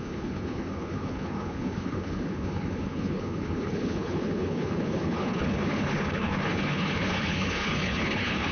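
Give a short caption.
Claas Lexion 760 TT combine harvester running under load while harvesting maize with its nine-row Geringhoff corn header.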